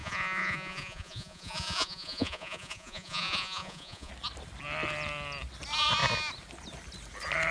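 Sheep bleating, mostly lambs: about six separate calls a second or so apart, some high-pitched and some deeper, several with a wavering, trembling pitch.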